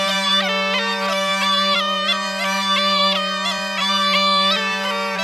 Bhandari Swiss Cottage, Tapovan, By-Pass Road, Tapovan, Rishikesh, Uttarakhand, Inde - Rishikesh - Swiss Cottage Les charmeurs de serpents - Snakes charmers
Rishikesh - Swiss Cottage
Les charmeurs de serpents - Snakes charmers